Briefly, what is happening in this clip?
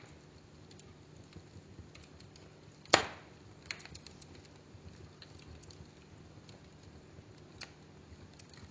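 Logs burning in a fireplace.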